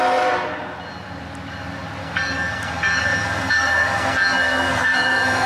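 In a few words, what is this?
train horn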